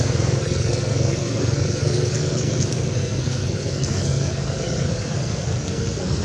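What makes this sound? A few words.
engine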